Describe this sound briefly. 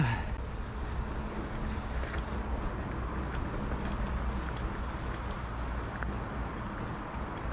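Mountain bike riding a dirt and leaf-covered singletrack: steady wind rumble on the mounted camera with tyre noise and the small rattles and clicks of the bike over the bumpy trail.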